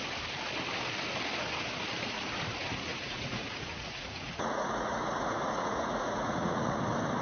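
Heavy hail and rain pelting down, a loud, dense, steady hiss. About halfway through it changes abruptly to a different downpour.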